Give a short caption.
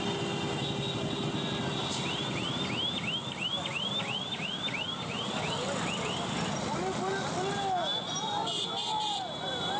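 A slow procession of many motorcycles and scooters riding past, engines running under a crowd of people shouting, with horns sounding.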